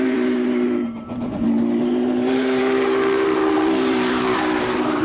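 Spokane, Portland & Seattle 700, a 4-8-4 steam locomotive, blowing its chime whistle in two long blasts, several notes sounding together, with a short gap between them about a second in. From about two and a half seconds in, the rumble of the passing train grows loud under the whistle, and the whistle's pitch drops slightly as the engine goes by.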